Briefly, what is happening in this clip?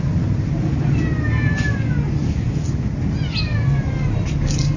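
A feral cat meowing several times, drawn-out calls that fall in pitch, calling for food. A steady low hum runs underneath.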